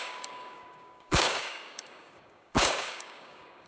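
Three .22 LR shots from a Calico M100 pistol: one right at the start, then two more about a second and a half apart. Each shot trails off in a long echo.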